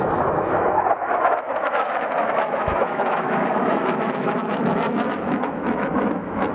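Military jet fighter passing low and fast, its engine noise loud and full of crackle.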